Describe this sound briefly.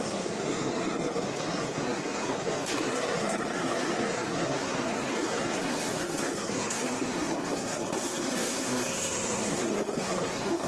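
5000-ton hydraulic open-die forging press working hot steel: a loud, steady industrial din with a constant low hum, scattered sharp clanks and brief high squeals.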